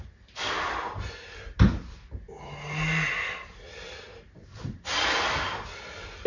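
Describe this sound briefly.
A man breathing hard in repeated heavy exhalations while doing lunges, with three dull thumps of feet landing on a rubber floor mat.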